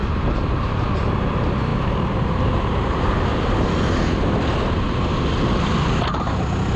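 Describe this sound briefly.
Wind rushing over the microphone of a rider's camera on a moving motorcycle, with the motorcycle's engine running steadily underneath.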